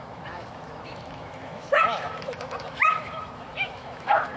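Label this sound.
dog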